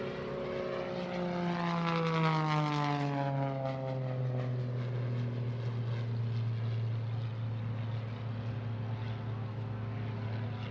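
Extra 300 aerobatic monoplane's six-cylinder Lycoming engine and propeller passing by in a flypast: the pitch drops sharply as it goes past, loudest about two seconds in, then it drones steadily as it flies away.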